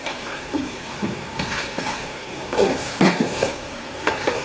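Kitchen handling sounds: scattered light clicks and knocks of plates, a knife and a peanut butter jar being moved on a countertop, with the sharpest knock about three seconds in.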